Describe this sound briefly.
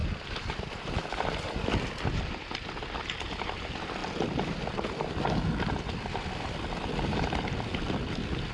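Mountain bike riding a dirt singletrack: wind buffeting the microphone and tyre noise on the trail, with frequent irregular knocks and rattles from the bike going over bumps.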